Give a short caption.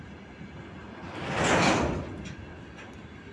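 Freight train of open gondola wagons rolling past, a steady rumble with a few faint wheel clicks.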